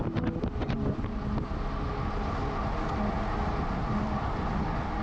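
Wind rushing over an action camera's microphone and tyres humming on asphalt as a road bike is ridden at speed, a steady rumble, with a few sharp clicks in the first second or so.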